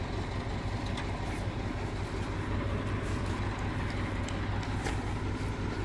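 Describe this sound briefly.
Light dump truck's diesel engine running steadily, a low even hum, with a couple of short sharp knocks late on.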